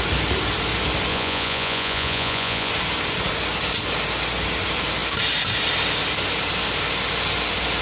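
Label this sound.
valve seat cutter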